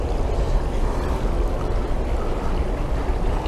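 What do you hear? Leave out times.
Steady rush of water running and pouring into outdoor concrete fish ponds, over a low rumble.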